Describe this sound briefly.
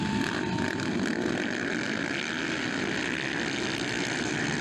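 A pack of motocross dirt bikes running hard together at race pace: a dense, steady, overlapping engine din that keeps its loudness throughout.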